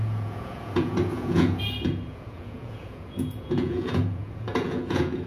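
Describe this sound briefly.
Aluminium pressure cooker lid being fitted and closed: a series of metal knocks, clanks and scrapes as the lid and handles are worked into place.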